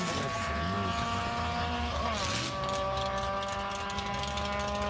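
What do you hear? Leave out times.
Big-block 496 V8 in a 1970 Chevelle drag car accelerating hard down the strip, its pitch climbing in long sweeps broken by drops at the gear changes, with other race-car engines and voices mixed in.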